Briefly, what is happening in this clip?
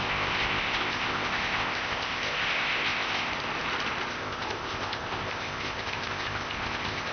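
Soft, steady rain falling on a rooftop, a recorded ambience track, with many small drop ticks scattered through it.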